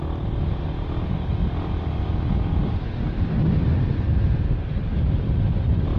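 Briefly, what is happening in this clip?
Honda Winner X motorcycle riding along.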